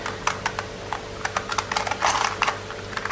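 Black plastic DaYan Gem V2 twisty puzzle being turned by hand: quick, irregular plastic clicks as its layers rotate and snap into line. A longer scraping turn comes a little past the middle.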